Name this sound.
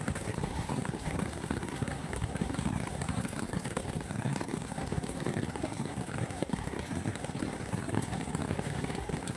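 rain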